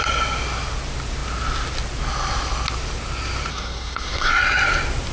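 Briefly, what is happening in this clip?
A person sniffing and breathing close to the microphone, with several sharp clicks scattered through.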